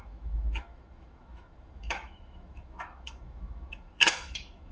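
Irregular light metallic clicks and taps of a screwdriver being set against the oil-drain screw in the oil pan of an industrial sewing machine, ready to loosen it; the loudest tap comes about four seconds in.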